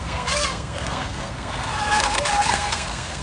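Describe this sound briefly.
Radio-controlled model boat running on a pond, with its wake sloshing, over a low steady rumble and distant voices.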